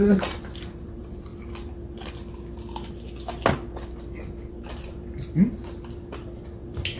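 People biting and chewing fried Buffalo chicken wings, with small wet mouth clicks and one sharp click about three and a half seconds in, over a faint steady hum.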